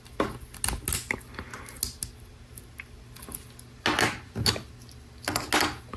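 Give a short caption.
Plastic LEGO bricks clicking and clattering as pieces are picked from a loose pile on a table and handled, in scattered sharp clicks with a couple of longer rattles.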